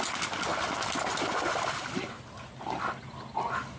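Two dogs wading and splashing in shallow water, the sloshing busiest in the first two seconds, then settling into quieter, scattered small splashes and trickles.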